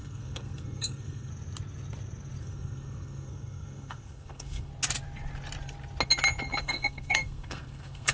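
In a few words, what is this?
lathe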